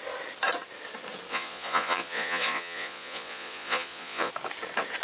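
Scattered sharp metallic clicks and ticks, the strongest about half a second in, from a valve spring compressor being released on a Honda CBR1000F cylinder head as the valve spring, retainer and collets settle into place.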